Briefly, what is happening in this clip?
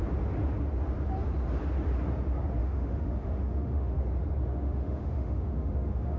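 Inside a Metro-Cammell M-Train car running through a tunnel: a loud, steady, deep rumble of wheels on rail and running gear.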